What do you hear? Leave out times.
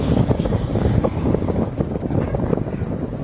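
Seven Dwarfs Mine Train roller coaster rolling along its track and onto the chain lift hill: a steady rumble and rattle.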